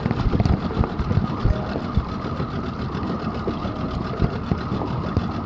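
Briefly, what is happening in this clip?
Tow boat's engine idling, with scattered sharp knocks.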